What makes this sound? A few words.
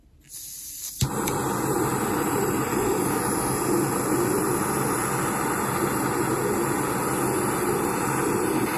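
gas torch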